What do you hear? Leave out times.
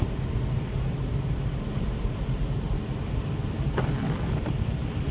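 Car cabin road noise while driving on a wet, slushy road.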